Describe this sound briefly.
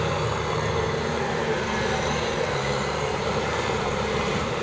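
Kubota M6040SU tractor's diesel engine running under load, its pitch dipping and rising a little as the tractor works through deep paddy mud.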